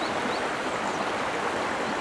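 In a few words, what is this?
river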